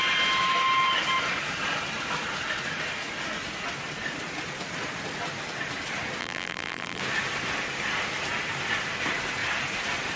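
HO-scale Märklin model freight train of loaded log wagons rolling along the track, a steady clatter of small wheels over rail. A steady horn tone carries on from before and cuts off about a second in.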